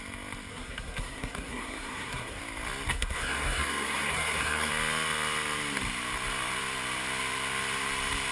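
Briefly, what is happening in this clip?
2001 Yamaha YZ426F's four-stroke single-cylinder dirt-bike engine, ridden at low, uneven revs over rough ground with knocks from the bumps.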